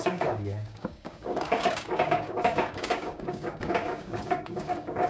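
Plastic bag and paper wrapping being handled and crinkled as a package is unwrapped, with a dense run of sharp crackles from about one and a half seconds in.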